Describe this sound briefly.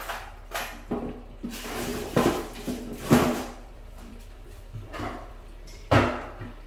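Hand tools clattering and clinking as they are picked through in a plastic toolbox and tray: irregular knocks and rattles, a few sharper ones standing out.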